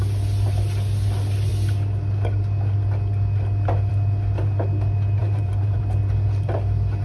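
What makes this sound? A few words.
washing machine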